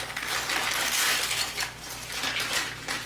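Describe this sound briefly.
Wrapping being crinkled and pulled off a small wrapped item by hand, with irregular light clicks and knocks as the item is handled on the table.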